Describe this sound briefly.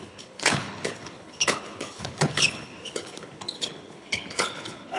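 Badminton rackets striking a shuttlecock in a long rally.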